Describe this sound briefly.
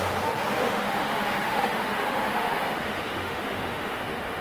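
Steam-hauled passenger train behind Bulleid light Pacific 34067 Tangmere passing at speed, its coaches' wheels clattering over the rails.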